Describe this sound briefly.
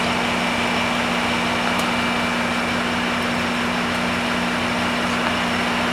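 Steady hum of an Amtrak California train standing at the platform: the diesel locomotive idling with its low throb and the head-end power and car ventilation running.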